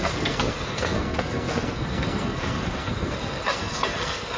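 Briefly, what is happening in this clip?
Freight train of tank cars rolling past close by, its wheels clacking over rail joints in a steady run of clicks.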